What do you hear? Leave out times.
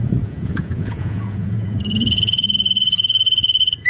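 Common iora (sirtu) singing.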